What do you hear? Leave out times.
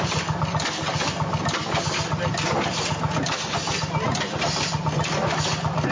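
Large National horizontal single-cylinder stationary gas engine running on wood-derived producer gas.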